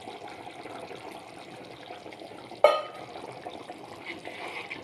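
Coconut-milk fish curry in a clay pot, simmering with a soft, steady liquid sound as a little oil is poured over it, and one sharp metallic clank just under three seconds in.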